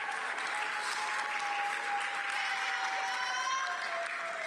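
Audience applauding steadily, with one long held cheer over the clapping that drops in pitch near the end.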